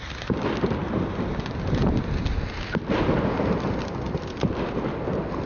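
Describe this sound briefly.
Ground firework fountain burning, a steady hissing spray of sparks with crackle.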